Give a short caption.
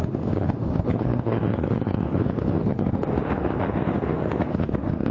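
Wind buffeting a GoPro camera's microphone aboard a motorboat on choppy water: a loud, uneven rumble.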